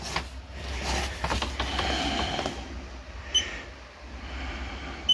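Konnwei handheld battery tester giving two short high key beeps as its buttons are pressed, one about three and a half seconds in and one near the end. A faint rustle of the tester being handled comes before them, over a low steady hum.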